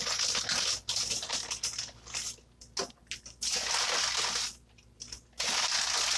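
Plastic bag crinkling in bursts, with a few light knocks as breaded chicken pieces are set on an air fryer's wire rack.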